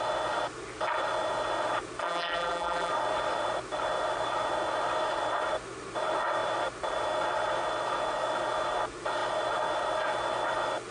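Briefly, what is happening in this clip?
Steady hiss from a video monitor's small speaker, relaying the room that its camera watches.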